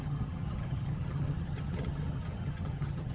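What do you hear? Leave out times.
Heavy truck's diesel engine running steadily, heard from inside the cab as the truck rolls slowly along a quarry haul road.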